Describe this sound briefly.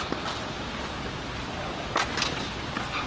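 Tennis rally.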